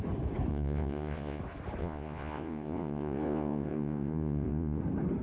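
An aircraft flying by: a loud, steady rush of engine noise with no clear pitch.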